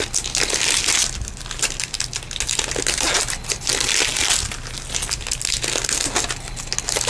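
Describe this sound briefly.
Foil wrappers of trading-card packs being torn open and crumpled by hand, in irregular bursts of crackly rustling.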